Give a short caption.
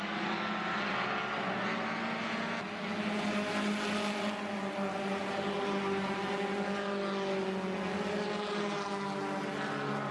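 Engines of a field of four-cylinder stock cars running together on the oval, several engine tones overlapping, their pitches rising and falling as the cars pass.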